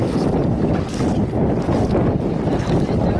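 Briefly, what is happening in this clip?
Heavy wind buffeting the microphone, with water splashing from people wading through shallow sea water beside an outrigger boat.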